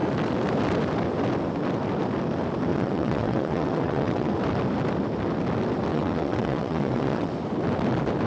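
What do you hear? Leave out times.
Steady wind rush over the microphone of a moving motorbike, with the bike's engine and road noise underneath.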